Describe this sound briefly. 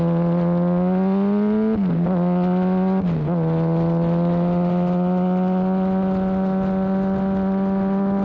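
2008 Yamaha R1's inline-four engine heard from on board while riding.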